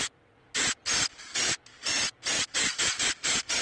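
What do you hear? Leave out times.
A cordless drill runs in short bursts, boring a ring of small holes through the wall.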